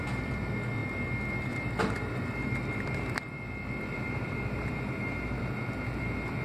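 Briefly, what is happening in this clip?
Steady machine hum with a few constant tones.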